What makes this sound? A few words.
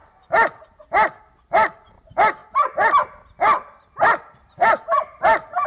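dog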